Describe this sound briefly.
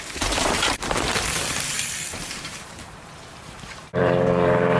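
Mountain bikes riding past on a dirt trail, tyres rushing and scraping over dry ground and pine litter, in several short takes that cut off abruptly.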